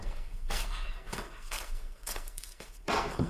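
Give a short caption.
Kitchen handling sounds: a run of knocks, clatters and thunks as things are taken off a shelf and cupboard or appliance doors are worked, over a low steady hum.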